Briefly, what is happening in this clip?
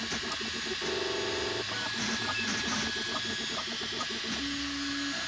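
Bambu Lab X1 Carbon 3D printer running its device self-test: its motors whine in short steady tones that change pitch from one move to the next as the toolhead moves, with scattered ticks over a constant hiss.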